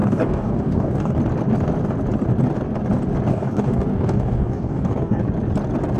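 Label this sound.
kart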